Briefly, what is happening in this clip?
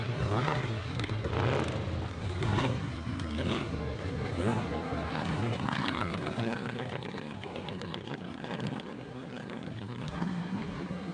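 Several Mercedes racing car engines, pre-war Silver Arrows and a Sauber Mercedes C9 among them, running steadily at low revs as the cars roll slowly past in a line.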